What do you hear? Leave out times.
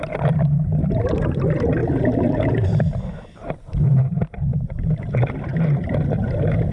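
Underwater bubbling and gurgling from a scuba diver's regulator exhaust, coming in long surges with brief lulls in between.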